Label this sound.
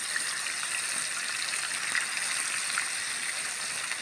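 forest ambience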